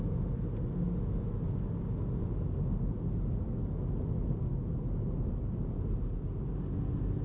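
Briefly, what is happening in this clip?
Inside the cabin of an F56 Mini Cooper S at highway speed: a steady drone of engine and road noise.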